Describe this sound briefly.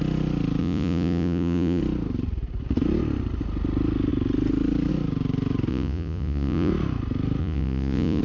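Honda CRF450R single-cylinder four-stroke dirt bike engine with a Rekluse auto-clutch, climbing a rocky trail.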